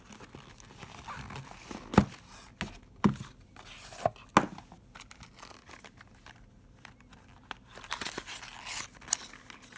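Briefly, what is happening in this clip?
Tissue paper crinkling and cardboard packaging being handled as a speaker is unpacked from its box.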